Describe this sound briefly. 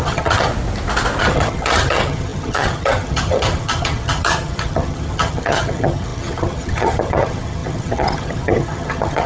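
Irregular clicks and knocks of tools and parts being handled while working on a split air conditioner's indoor unit.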